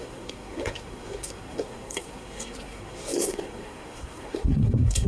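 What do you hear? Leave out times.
Close-miked chewing and wet mouth sounds of a person eating chicken and cabbage soup from a spoon.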